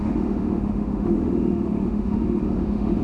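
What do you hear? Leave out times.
Kawasaki Ninja H2's supercharged inline-four engine running under the rider at low speed in traffic.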